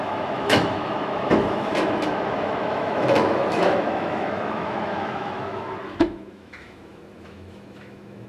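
A steady machine hum with several clicks and knocks, stopping at a sharp click about six seconds in; fainter clicks follow near the end.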